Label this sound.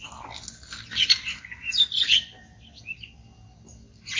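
bird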